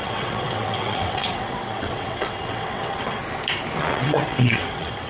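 Close-up eating sounds of fufu with light soup eaten by hand: wet chewing and lip smacks, with soft squishing of the food and a few sharp mouth clicks, most of them in the second half.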